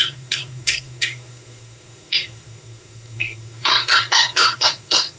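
African grey parrot making a run of short smacking kiss sounds: five at about three a second, two single ones, then a quick run of six near the end.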